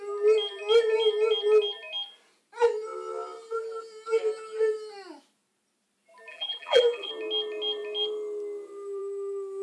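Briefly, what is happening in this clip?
A bulldog howling in three long, wavering bouts with short breaks between them.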